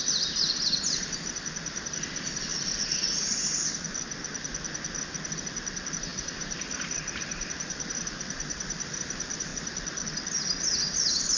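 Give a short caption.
Steady high-pitched insect trill.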